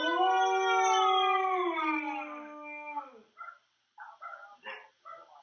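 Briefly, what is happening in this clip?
Husky howling: two long howls, each sliding down in pitch as it ends, with a few short whines between them.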